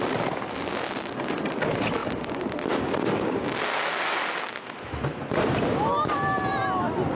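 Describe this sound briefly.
Aerial fireworks display: a continuous barrage of bangs and crackling from shells bursting overhead.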